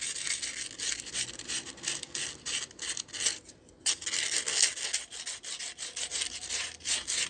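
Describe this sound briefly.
Fine sandpaper rubbed rapidly back and forth along the steel shaft of a Dowell stand fan's motor rotor: a dense scratching with a few short pauses. The shaft is being cleaned of the black, oily dust that had seized it in its bushing.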